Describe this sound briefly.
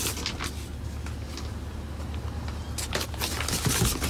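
A few knocks, clicks and rustles of someone moving about inside a pickup truck's cab, over a low steady hum.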